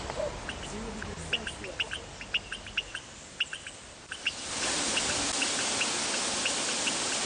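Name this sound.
waterfall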